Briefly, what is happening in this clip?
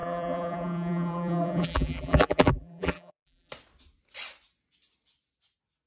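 Serval holding a raw chicken in its mouth, giving long drawn-out growling yowls.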